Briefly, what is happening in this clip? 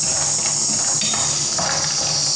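Macaroni frying in a pan, a steady high sizzle, with chopsticks scraping and tapping against the pan as it is stirred.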